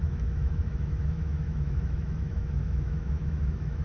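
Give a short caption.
Steady cabin noise inside a Boeing 787-9 taxiing: a deep rumble from the engines at idle and the wheels rolling on the taxiway, with a thin steady hum above it.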